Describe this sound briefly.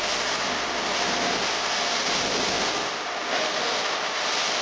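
Steady rushing water of a flowing stream, swelling and easing a little.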